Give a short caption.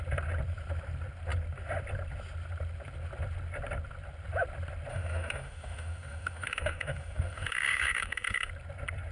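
Wind buffeting the microphone over water rushing and splashing along the hull of a small plywood sailboat driving through chop, with several louder bursts of spray.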